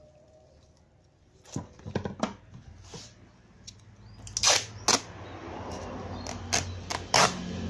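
Clear plastic packing tape being ripped off its roll in several loud, harsh strips and pressed onto a corrugated cardboard box, with a few knocks from handling the box about two seconds in.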